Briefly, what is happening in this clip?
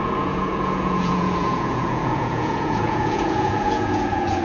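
Electric commuter train heard from inside the car, its traction motors' whine sliding slowly down in pitch as it brakes into a station, over the rumble of the wheels on the rails.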